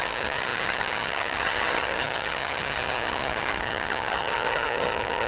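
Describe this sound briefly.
Steady rushing noise of ice skating heard on a body-worn action camera: skate blades carving the ice and air rushing over the microphone as the wearer skates.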